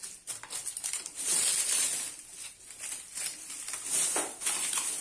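Crinkling of plastic sweet wrappers and a plastic bag as wrapped sweets are handled and dropped onto a tray of nuts, in irregular crackles. The loudest come about one and a half seconds in and again past four seconds.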